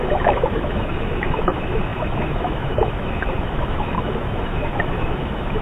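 Flowing stream water heard underwater: a steady muffled rush with scattered small pops and ticks. Most of the pops come in the first second, as an American dipper dives in and swims along the bottom trailing bubbles.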